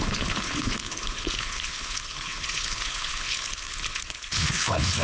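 Breaded pike pieces sizzling as they fry in a pan over a wood fire, a steady hiss with small crackles that gets louder about four and a half seconds in.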